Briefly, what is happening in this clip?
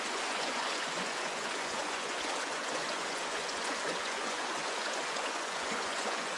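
Stream water rushing steadily, an even, unbroken rush.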